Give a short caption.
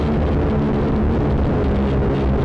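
Small quadcopter drone's motors and propellers buzzing loudly and close, the pitch stepping up and down as the drone speeds up and slows while it flies.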